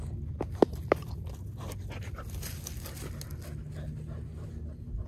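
A dog nosing and stepping through grass and dry leaves close to the microphone, with three sharp clicks about half a second in.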